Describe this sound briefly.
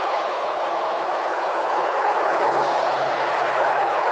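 Steady rushing street noise of traffic on a wet road.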